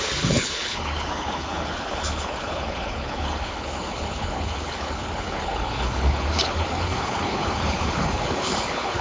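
Class 156 Super Sprinter diesel multiple units' engines running with a steady low rumble, standing at the platform.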